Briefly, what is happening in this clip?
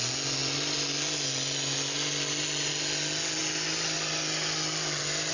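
Super farm class pulling tractors' turbocharged diesel engines running flat out under load as they drag the sled, loud, with plenty of high-pitched hiss over the engine note.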